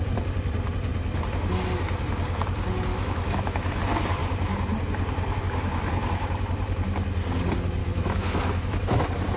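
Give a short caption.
Vehicle engine running steadily with a low, even hum, with scattered knocks and rattles over it.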